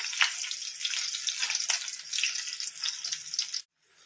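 Stuffed capsicums sizzling in hot mustard oil in a kadhai: a steady crackling hiss full of small pops of spitting oil. It breaks off for a moment near the end.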